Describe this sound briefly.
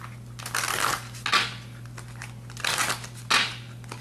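A deck of round card-stock oracle cards being shuffled by hand and a card laid on the table: a run of short papery swishes and slaps.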